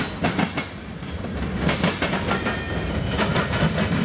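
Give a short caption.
Mixed freight train of covered hoppers and boxcars rolling past: a steady rumble of the cars with a continuous rhythmic clickety-clack of wheels striking rail joints and the diamond crossing.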